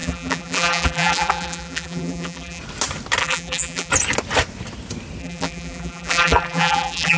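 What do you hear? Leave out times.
Machete chopping and splitting wood on a log: a string of sharp, irregular strikes in runs, with short pauses between them.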